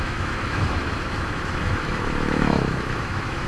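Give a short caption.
Road traffic.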